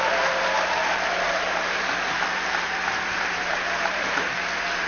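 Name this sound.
audience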